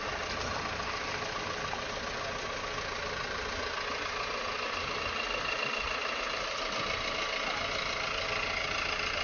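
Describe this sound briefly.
Old fire truck's engine idling steadily at low speed.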